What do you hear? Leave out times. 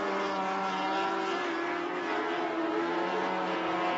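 Lightning sprint cars' motorcycle engines running at speed around the dirt oval, their engine notes wavering gently up and down as they go through the turns.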